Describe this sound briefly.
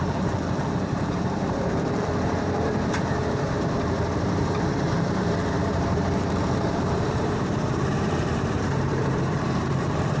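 A motor vehicle's engine running steadily throughout.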